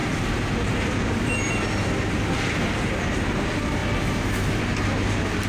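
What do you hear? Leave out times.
Supermarket ambience: a steady low hum under faint, indistinct voices of other shoppers, with a few light clicks.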